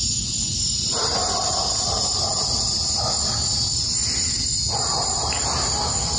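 Steady high-pitched insect chorus with no break, and a softer rushing sound underneath that comes in about a second in and drops out briefly near the middle.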